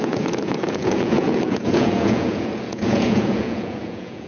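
Aerial firework shells bursting in a dense, continuous barrage of bangs. The barrage eases off about three seconds in, then another loud round of bursts starts near the end.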